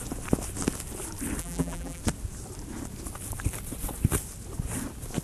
Recording of a horse grazing a grass in a field